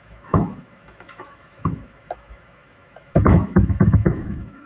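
Computer keyboard and mouse: a few separate clicks, then a quick run of keystrokes about three seconds in, lasting about a second, as a search term is typed.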